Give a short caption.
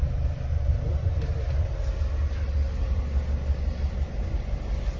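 A rescue boat's engine running under way, heard from inside the wheelhouse as a steady low rumble, with faint muffled voices over it.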